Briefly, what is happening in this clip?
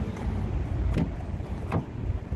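Wind buffeting the microphone in an uneven low rumble.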